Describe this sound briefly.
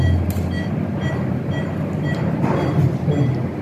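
Operating-theatre patient monitor beeping at a regular beat, over a steady background of room noise, with scattered light clicks and clinks.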